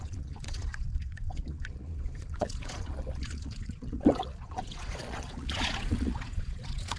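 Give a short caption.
Water lapping and slapping against a small outrigger boat, with wind rumbling on the microphone. Scattered knocks and clicks run through it.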